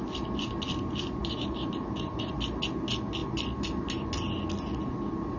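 Quick, light metallic clicks, about four a second, as the knurled metal coupling nut of a GX-series aviation connector is turned to screw it onto its mating socket; the clicking stops about four and a half seconds in.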